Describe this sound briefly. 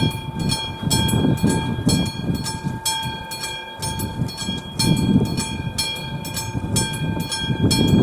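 AŽD 71 level-crossing warning bell.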